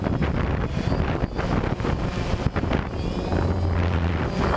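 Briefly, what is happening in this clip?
Quadcopter drone's motors and propellers whining, heard from its onboard camera, the pitch rising and falling repeatedly as the throttle changes.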